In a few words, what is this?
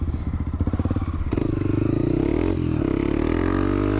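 motorcycle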